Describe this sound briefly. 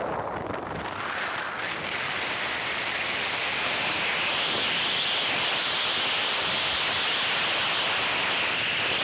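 Wind rushing over the microphone of a phone carried on a moving motorcycle, with the bike's running noise underneath.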